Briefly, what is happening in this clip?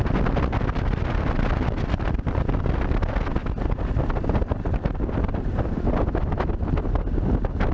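Yamaha Ténéré 600's single-cylinder engine running as the motorcycle is ridden through traffic, with wind noise on the bike-mounted camera microphone.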